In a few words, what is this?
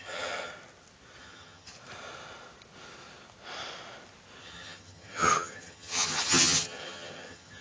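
breathing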